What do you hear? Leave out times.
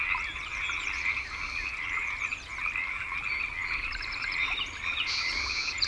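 A dense chorus of frogs croaking continuously in rapid pulses, with short higher-pitched calls standing out a few times.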